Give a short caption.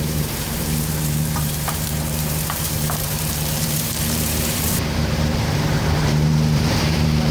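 Vegetables sizzling in a frying pan as they are stirred with a wooden spoon, with a few clicks of the spoon against the pan, over the steady hum of the sailboat's diesel engine.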